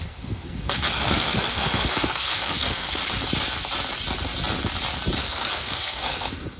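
Robotic MIG welding arc: the cobot's wire-fed torch strikes an arc about half a second in and runs a steady crackling hiss along a steel frame, then cuts off sharply near the end.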